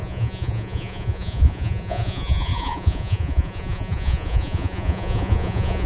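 Domestic hens foraging on leaf-littered ground, with many short high chirps and a brief call about two seconds in, over a low steady rumble.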